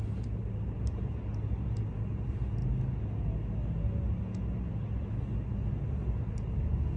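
Steady low background rumble, with faint light ticks about once a second.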